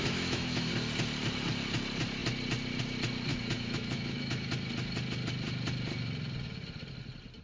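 ČZ 175/502 Čezeta scooter's single-cylinder two-stroke engine idling with an even beat after settling down from a rev, then switched off and dying away near the end.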